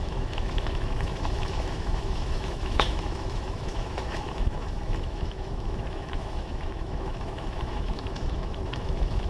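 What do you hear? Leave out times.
Wind rushing over the microphone of a camera on a mountain bike riding fast along a dirt trail, mixed with the rumble of tyres on dirt. Scattered knocks and rattles come as the bike goes over bumps.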